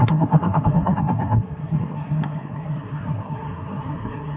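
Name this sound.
vehicle interior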